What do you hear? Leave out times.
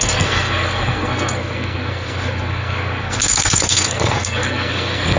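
A dog and a cat play-fighting on a bed: low scuffling with a few short, sharp bursts of sound from the dog.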